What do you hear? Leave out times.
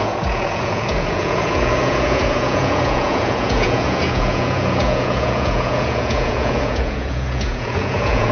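Diesel engine of a farm tractor with a front-end loader running steadily while it drives and works the loader on gravel.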